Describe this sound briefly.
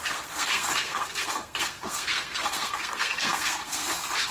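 Several cats eating canned wet food close by: a dense run of quick, wet smacking and chewing clicks.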